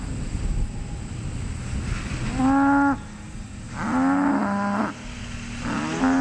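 Dairy cow mooing three times, starting about two seconds in: a short call, then two longer ones of about a second each. She has just been moved to an unfamiliar farm.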